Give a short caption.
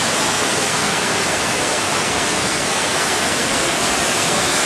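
Steady rushing noise of a violent coastal storm, with wind, rain and surf blending into an even hiss that holds its level and has no distinct gusts or wave crashes.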